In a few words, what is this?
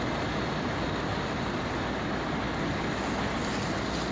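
wind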